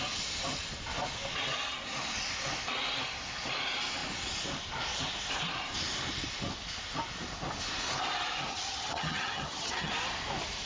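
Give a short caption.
Steam locomotive hissing and exhausting in slow, regular beats as it pulls a train past at low speed.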